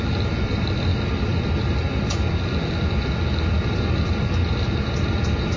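Steady low hum and hiss of background noise, with one faint sharp click about two seconds in and a few fainter ticks near the end.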